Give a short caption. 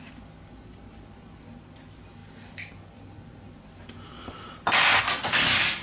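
Small plastic and metal smartphone parts being handled during reassembly: a few light clicks from parts pressed into place.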